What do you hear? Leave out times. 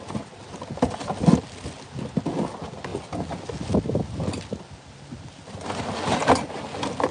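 A series of irregular light knocks and taps.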